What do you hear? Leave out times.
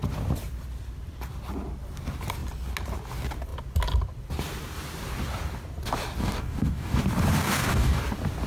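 Objects being handled and pulled out from beside a mattress: scattered light knocks, taps and rustles.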